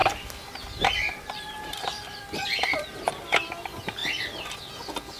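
Birds chirping in short, repeated calls, with several sharp clicks and cracks as a knife cuts into a hard, unripe-skinned pumpkin.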